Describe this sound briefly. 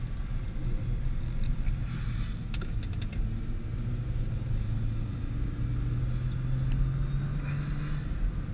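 Nissan GT-R on the move: engine running under a steady low road rumble, its note rising and easing off gently as the car drives.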